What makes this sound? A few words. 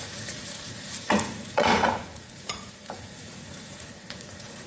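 frying pan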